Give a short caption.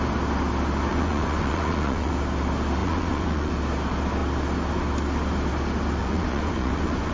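Steady road noise inside a car driving at highway speed: a constant low rumble of engine and tyres with an even hiss above it.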